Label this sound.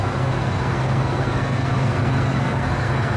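light rail train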